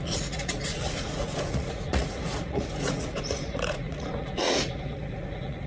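Soft paper rustles and small clicks as the pages of a thick paperback book are handled and smoothed flat. There is a sharp tick about two seconds in, and one short, louder rustle or sniff about four and a half seconds in, over a faint steady room hum.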